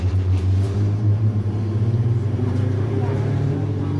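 MTR East Rail Line MLR electric train pulling out of a station, heard inside the car. Its traction motors give a strong low hum, and a tone above it rises steadily in pitch as the train accelerates, over the rumble of the running gear.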